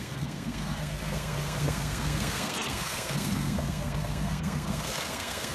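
Fishing boat's engine droning underway, with water rushing along the hull and wind buffeting the microphone; the engine hum dips out twice as the wind gusts over it.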